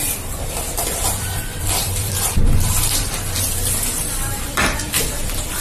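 Hand-eating sounds: fingers tearing puffed luchi and working food on plates, small crackles and clicks over a steady low hum. A dull thump about halfway through, and a sharper click a couple of seconds later.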